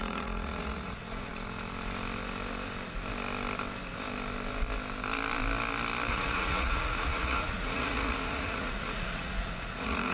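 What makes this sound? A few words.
dirt bike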